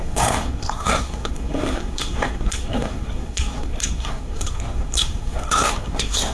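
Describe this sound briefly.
Loud, crisp crunching and chewing of spicy corn snacks, Takis Fuego rolled tortilla chips and Flamin' Hot Cheetos.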